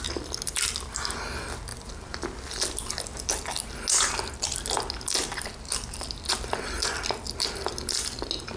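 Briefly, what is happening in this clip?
A person chewing jeungpyeon, a soft, spongy Korean steamed rice cake, with many sharp, irregular wet mouth clicks and smacks.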